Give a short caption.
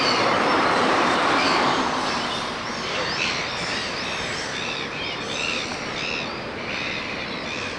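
Outdoor city ambience full of small birds chirping repeatedly over a steady background hum.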